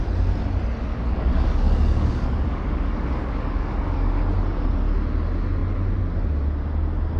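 Road traffic on a city street: cars passing with tyre and engine noise over a steady low rumble, swelling about one and a half seconds in.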